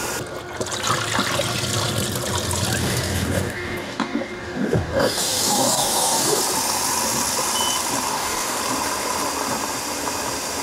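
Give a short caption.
Kitchen tap running a steady stream of water into a film developing tank in a stainless steel sink, rinsing the film.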